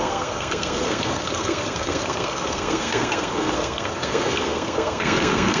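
Potato fries deep-frying in hot oil in a wok, a steady sizzle with small crackling pops; near the end it turns suddenly louder and fuller.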